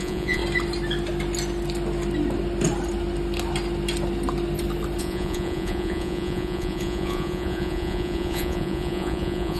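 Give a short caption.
Steady hum of a running PVC doll-moulding machine, with scattered light metal clicks and short faint squeaks as the mould clamps are handled.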